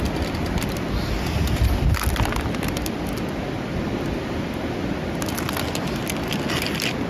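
Wood fire crackling in a camp fire grill, with a plastic food package rustling now and then as it is handled.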